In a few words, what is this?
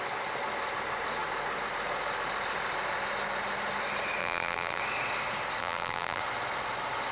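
diesel railcar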